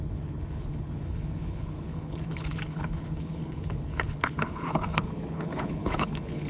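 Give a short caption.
A steady low motor hum.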